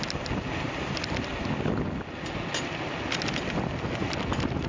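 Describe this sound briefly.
Wind buffeting the microphone of a bicycle riding fast downhill, with many short clicks and rattles mixed in.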